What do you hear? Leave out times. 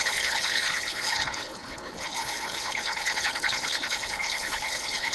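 Water running or being poured.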